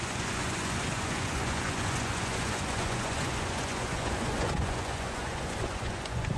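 Wings of a large flock of racing pigeons beating as the birds take off together from the transport trailers: a dense, steady rush of flapping. A couple of short thumps stand out about four and a half and five and a half seconds in.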